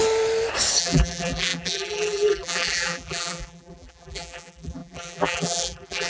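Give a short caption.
Plush toys being knocked about and rubbed against the phone's microphone in a play fight: scuffing and rustling with several sharp knocks.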